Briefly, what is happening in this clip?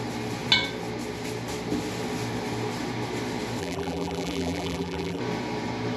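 Pieces of raw meat and vegetables being set by hand into a metal cooking pot: a few soft knocks and sharp clicks over a steady low hum, with brief voices now and then.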